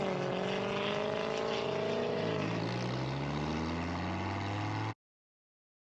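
Sports car engine running hard under way, its pitch rising and falling with the throttle; it cuts off suddenly about four and a half seconds in.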